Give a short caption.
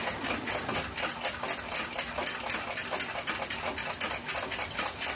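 Quick, continuous clicking and light clinking of steel tweezers and small brass parts on a clock movement being taken apart.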